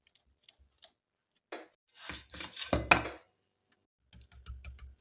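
A knife scrapes faintly along the sides of a tray of set sesame halwa to loosen it. The tray is then turned over onto a ceramic plate with a clatter about two and a half seconds in. Near the end comes a quick run of light taps on the upturned tray to release the block.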